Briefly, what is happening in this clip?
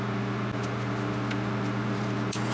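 Cup turner motor humming steadily as it turns a tumbler freshly coated in epoxy resin.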